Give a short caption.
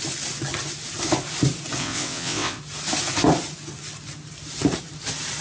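Plastic shopping bag and packaging rustling and crinkling as purchases are handled, with scattered light clicks and knocks, over a faint steady hum.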